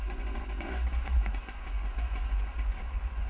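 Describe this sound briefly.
Dirt bike engine revving and easing off over heavy wind rumble on the microphone, with a few sharp knocks.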